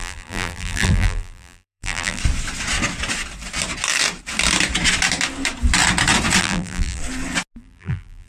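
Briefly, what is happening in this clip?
Rubbing and scraping of plastic rafter vent baffles being pressed and fitted between wooden roof rafters. It comes in runs of scraping noise that cut in and out abruptly several times, with a couple of sharper knocks.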